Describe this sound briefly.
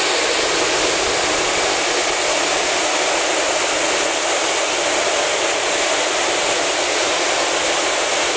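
Optical colour sorter for toor dal running.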